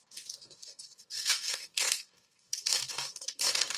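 A hockey trading-card pack's wrapper crinkling and tearing as it is ripped open, in several short rustling bursts.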